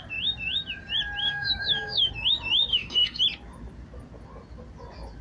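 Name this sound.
bullfinch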